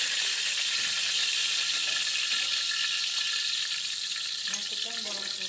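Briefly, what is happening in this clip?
Hot oil sizzling in a wok as chopped garlic fries, stirred and scraped with a metal spatula that makes small taps against the pan.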